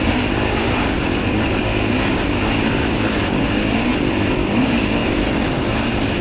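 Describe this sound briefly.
Enduro motorcycle engine running continuously, its pitch wavering gently up and down.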